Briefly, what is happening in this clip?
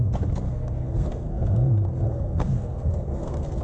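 Low rumble of movement and wind on the microphone, with a few short sharp clicks.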